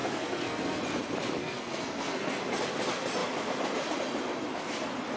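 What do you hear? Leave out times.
Freight train flatcars loaded with maintenance-of-way machines rolling steadily past, their steel wheels clattering on the rails.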